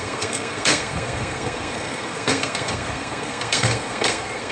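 Scattered sharp clicks and knocks, about half a dozen, as a desktop PC case's cover panel is handled and pushed against the case while being fitted shut.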